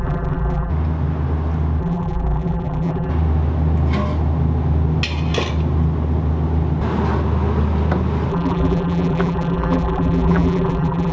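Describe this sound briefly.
Liquid running into a container over a steady low kitchen hum.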